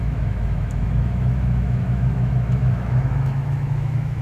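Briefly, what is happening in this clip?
Vehicle engine and drivetrain droning low and steady as heard from inside the cab while crawling slowly along a rough dirt trail.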